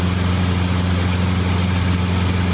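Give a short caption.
Cessna 172's piston engine and propeller running steadily with a deep, even hum, heard from inside the cabin.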